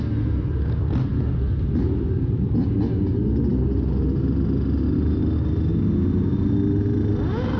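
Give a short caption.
Yamaha YZ125 two-stroke dirt bike engine running and revving up and down under the rider, mixed with the engines of other motorcycles riding alongside. The pitch of several engines rises and falls throughout.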